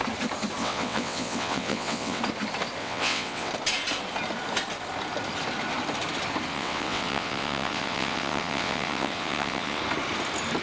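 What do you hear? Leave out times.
Narrow-gauge steam locomotive working hard as it pulls a train away, with a quick, even beat of exhaust chuffs.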